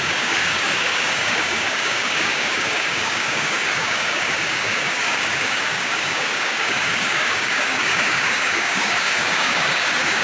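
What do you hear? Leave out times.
A river in flood after heavy rain, its fast, swollen water rushing and churning past in a steady, loud torrent.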